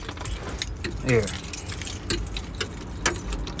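Quick light clicks and jingling rattles of a person climbing into a car seat and handling things.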